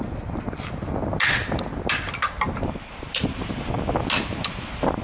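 Axe chopping firewood: several sharp, irregularly spaced strikes on wood, starting about a second in.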